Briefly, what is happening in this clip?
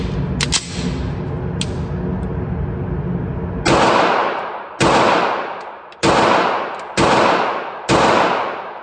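Sig Sauer P938 subcompact 9mm pistol firing two strings of shots, each shot echoing.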